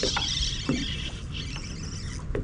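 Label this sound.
water lapping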